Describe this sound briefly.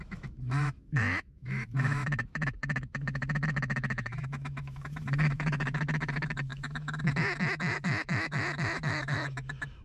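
Mallard duck call blown in a rapid, nearly continuous run of quacks and feed-call chatter, with a few short pauses, calling to mallards working the decoys.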